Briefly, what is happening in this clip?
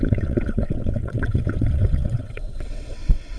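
A scuba diver breathing through a regulator underwater.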